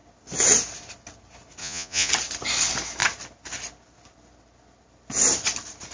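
Paper pages of a picture book rustling as they are handled and turned, in several short bursts.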